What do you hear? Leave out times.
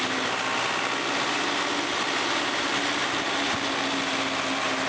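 Case David Brown 995 tractor's three-cylinder diesel engine running steadily as the tractor is driven along.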